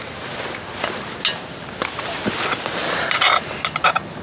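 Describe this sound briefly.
Metal spoon clinking and scraping against a cast-iron Dutch oven while scooping out soft baked bread. A few sharp clicks come first.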